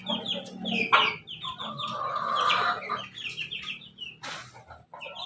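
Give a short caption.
Domestic roosters crowing amid frequent short clucks and calls from the chickens.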